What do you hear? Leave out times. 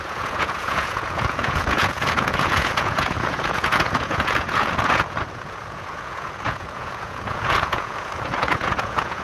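Wind rushing and buffeting over the microphone of a camera held on a moving motorcycle, with road and engine noise underneath.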